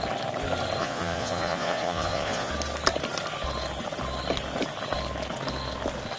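Goat curry boiling in an aluminium pot: a steady bubbling hiss with scattered small pops and one sharper click about two and a half seconds in.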